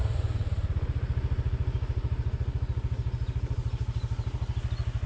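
Motorbike engine running at low revs, settling into an even, rapid put-put pulse shortly after the start.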